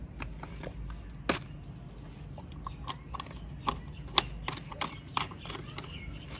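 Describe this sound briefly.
Irregular light clicks and taps.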